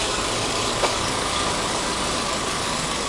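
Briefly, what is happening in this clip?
Subaru Legacy 2.0i's EJ20 flat-four engine revved.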